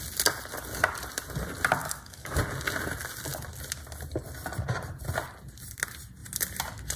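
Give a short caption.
Hard blocks of Z-Athletic gym chalk being squeezed and crushed by hand into powder: dense, irregular crunchy crackling and crumbling.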